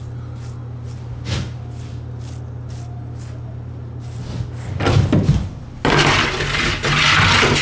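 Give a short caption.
Scraping, knocking and clattering from a wooden bread peel and a deck oven during loading, in three long stretches over a steady low hum.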